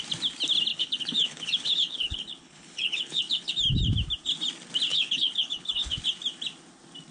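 Week-old chicks peeping in rapid runs of short, falling chirps, pausing briefly about two seconds in, then chirping on until near the end. A soft low thump sounds about three and a half seconds in.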